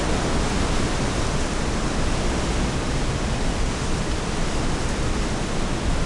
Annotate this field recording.
moor landscape, strong wind heard in a shelter, (Sony PCM D50, Primo EM172)